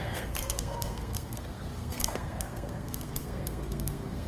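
Folded steel armature wire being straightened by hand, giving scattered light metallic clicks and ticks as it is bent and handled.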